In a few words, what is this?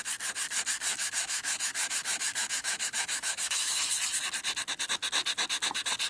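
sandpaper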